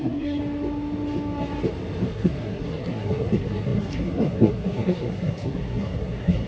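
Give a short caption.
Inside a moving passenger train coach.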